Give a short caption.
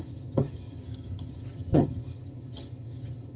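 Spoon scooping and dropping thick hot process soap batter into a silicone-lined wooden loaf mold, with a few soft thuds.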